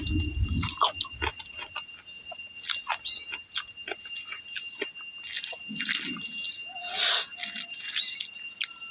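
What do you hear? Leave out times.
A person chewing mouthfuls of rice and raw vegetables, with wet mouth clicks and smacks coming in bursts.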